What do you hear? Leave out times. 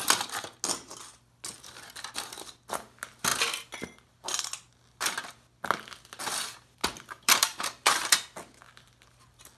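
Heavy leather boots stamping on and grinding into the broken parts of an old tube radio on a concrete floor: irregular crunching and cracking of wood, board and cardboard, mixed with metallic clinks and clatter from speaker frames and other metal parts.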